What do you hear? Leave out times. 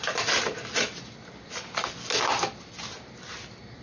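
Foil seasoning-mix packets crinkling and rustling in short, irregular bursts as they are handled and shaken out, emptying dry marinade mix into a bowl.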